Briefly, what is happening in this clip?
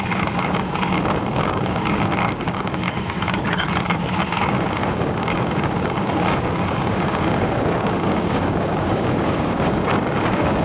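Steady wind rushing over the microphone of a camera on a moving bicycle, mixed with the tyres rolling on a tarmac lane.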